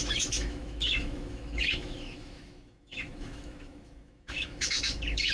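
Budgerigars chirping in short, high calls: a few scattered chirps, a near-silent pause around the middle, then a quick run of chirps near the end.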